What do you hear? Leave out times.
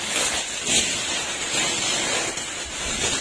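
Clothing fabric rustling close to the microphone as a jacket is pulled off and another jacket is handled and shaken out.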